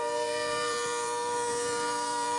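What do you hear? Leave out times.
ACA Hurricane 130 MKII outdoor warning siren winding up.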